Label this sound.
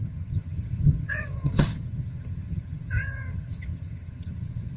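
cat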